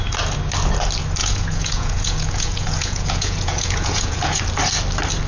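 Wire whisk beating a thick, wet wheat-flour and semolina batter in a stainless steel bowl: quick irregular wet clicks, several a second, over a steady low hum.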